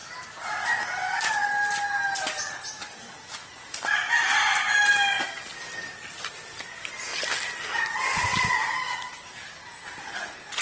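Roosters crowing: three long crows, one about every three and a half seconds, at slightly different pitches.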